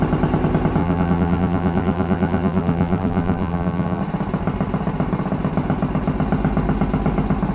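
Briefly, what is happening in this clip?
Modified Honda GX160 single-cylinder engine, built with a Dyno Cam, ported head, Mikuni carburetor and a header-and-muffler kit, running on a test stand.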